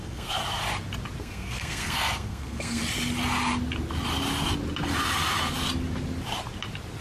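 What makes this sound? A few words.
cat brush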